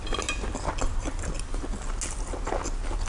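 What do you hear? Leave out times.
A person chewing a mouthful of food close to a lapel microphone: a run of irregular small wet clicks and crackles.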